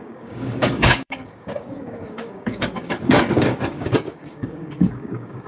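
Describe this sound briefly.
Stainless steel dishes and bowls clinking and rattling in the wire racks of a loaded Bosch dishwasher as a rack is moved, with irregular metallic knocks.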